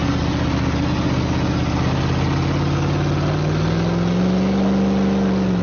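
Pickup truck engines running steadily. About two and a half seconds in, one revs up and holds high for a moment, then drops back near the end.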